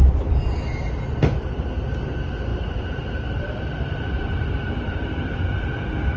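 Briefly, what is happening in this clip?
Interior running sound of a JR E233-7000 series electric train with a Mitsubishi IGBT VVVF inverter as it pulls away and accelerates. The inverter and traction-motor whine climbs in pitch in several rising tones over the rumble of wheels on rail, getting gradually louder.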